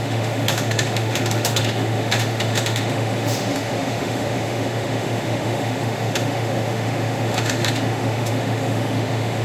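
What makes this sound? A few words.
cat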